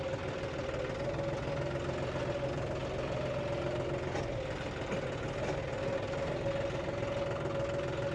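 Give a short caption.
A John Deere tractor's diesel engine running under way, heard from the driver's seat.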